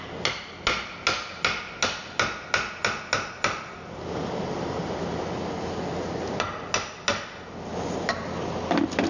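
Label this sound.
hammer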